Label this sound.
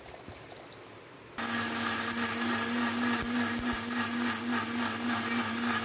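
mixer grinder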